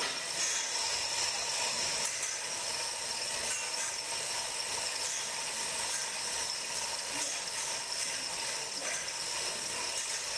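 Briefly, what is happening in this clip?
Hand-pulled chain hoists lifting a load, their chains rattling and ratchets clicking steadily without a break.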